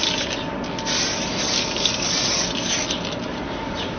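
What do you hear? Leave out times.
Aerosol spray-paint can spraying.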